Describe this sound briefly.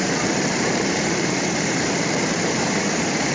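Racing go-kart engines running together on a track.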